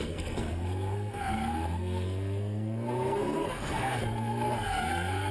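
Nissan S13 drift car heard from inside the cabin: the engine drones steadily under load while the tyres squeal in long, wavering stretches as the car slides sideways.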